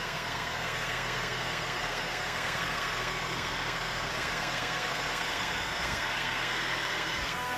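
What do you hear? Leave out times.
A John Deere 2038R compact tractor's three-cylinder diesel engine runs steadily under working load while its grapple handles brush, with a few short clicks.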